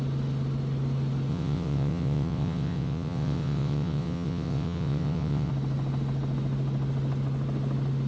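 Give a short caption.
Light helicopter in steady flight heard from inside the cockpit: a loud, unchanging drone of engine and rotor with a strong low hum.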